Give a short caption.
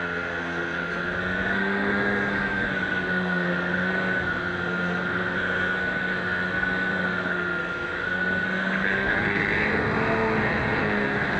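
Electric motor and propeller of a HobbyZone Champ RC plane, heard from a keychain camera riding on the plane: a steady whine over rushing air.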